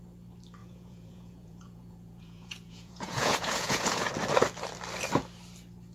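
Crunchy snacks being handled and eaten: a loud crackling, crunching burst lasting about two seconds in the middle, over a low steady hum.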